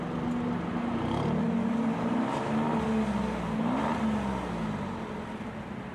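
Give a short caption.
Alfa Romeo Giulia Quadrifoglio's twin-turbo V6 revved repeatedly while standing, heard at the exhaust: quick throttle blips and longer revs rising and falling, with stretches of idle between them.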